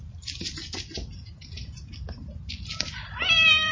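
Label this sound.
cat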